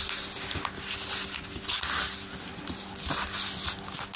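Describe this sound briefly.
A sheet of A5 copy paper being folded by hand into a paper airplane.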